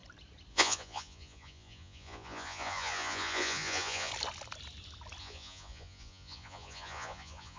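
A sharp plastic clack about a second in as a toy truck is dropped into a plastic basket, then shallow puddle water splashing and trickling for about two seconds, with fainter sloshing after.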